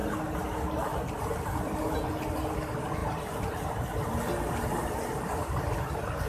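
Narmada River rapids rushing and churning as they spill over the rocky lip of Dhuadhar waterfall: a steady, dense rush of white water.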